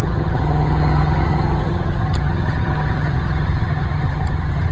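An engine running steadily, a constant low drone that does not change in pitch.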